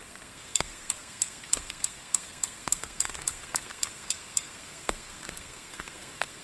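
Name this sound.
tent peg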